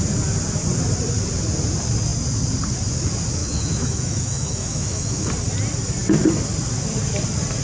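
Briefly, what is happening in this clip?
Steady, high-pitched insect chorus running without a break.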